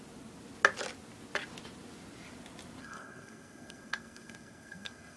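A few short, sharp clicks and taps, the loudest about a second in, as a kitten bats at a pom-pom toy on a spring atop a carpeted scratching post.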